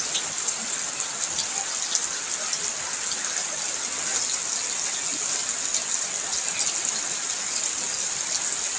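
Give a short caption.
Steady rain falling on a wet road and vegetation: an even hiss with scattered drop ticks.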